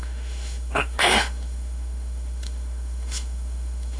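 A man coughs once, sharply, with a small catch just before it. A few faint mouth or chopstick ticks follow.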